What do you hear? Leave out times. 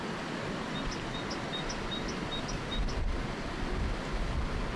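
Outdoor background noise with several short runs of high, evenly spaced chirps and a few scattered sharp knocks.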